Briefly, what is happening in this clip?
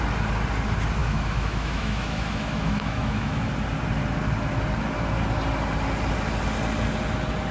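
Ford truck's engine idling steadily with its electrical loads off, held at idle for an alternator output test.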